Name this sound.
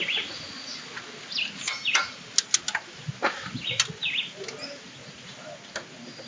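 torque wrench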